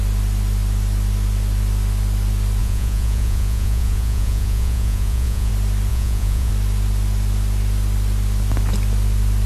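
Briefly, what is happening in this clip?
Steady low electrical hum with a stack of evenly spaced overtones over a faint hiss: the recording's noise floor, unchanging throughout.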